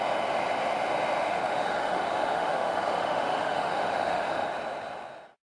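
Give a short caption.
Handheld blow dryer blowing steadily over a nail to dry the top coat over a water decal.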